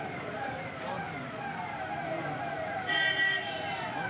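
A vehicle siren sounds in repeated falling sweeps, about two a second, over crowd voices. About three seconds in comes a brief, louder steady tone.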